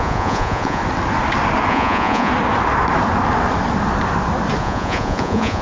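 Street traffic noise, swelling and fading as a vehicle passes by, with a few faint sharp taps scattered through.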